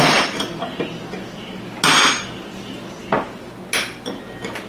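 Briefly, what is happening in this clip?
Steel rifle parts and a steel punch clinking and knocking against each other and the wooden bench: about eight sharp metallic knocks at uneven spacing, with lighter clicks in between.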